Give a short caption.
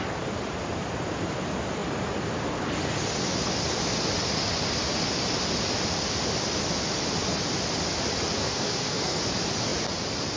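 Steady rushing of a fast river over rocks and rapids.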